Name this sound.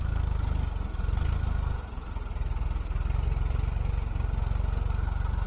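tractor engine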